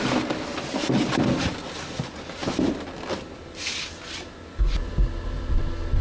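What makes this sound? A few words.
egg incubator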